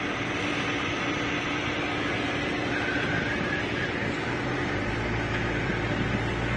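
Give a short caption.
Car engine and road noise heard from inside the cabin while driving, a steady hum.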